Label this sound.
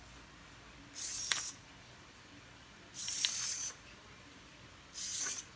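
servo motor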